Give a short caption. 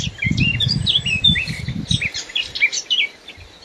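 Small birds chirping and twittering faintly in many short, high calls.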